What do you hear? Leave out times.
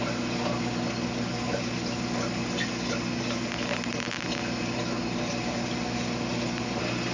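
Steady running of a 75-gallon reef aquarium's pumps and circulating water: a constant motor hum under rushing, trickling water.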